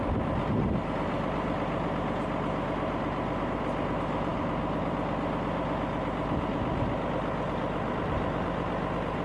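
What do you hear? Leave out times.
Diesel engine of a Volvo crane truck running steadily while it powers the truck-mounted crane's hydraulics lifting a concrete slab, with a steady high whine over the engine and a few brief swells in loudness.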